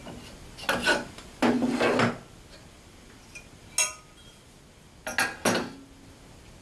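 Aluminium plate, cast aluminium housing and steel C-clamps being handled and set down: a handful of separate metallic clanks and knocks, a few of them ringing briefly.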